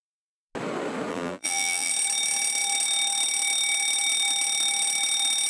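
Fire alarm sounding, a loud steady shrill tone that starts about one and a half seconds in, after a brief burst of noise.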